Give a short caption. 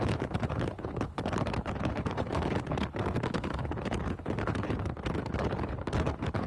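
Loud, steady rushing noise, like wind on the microphone while moving.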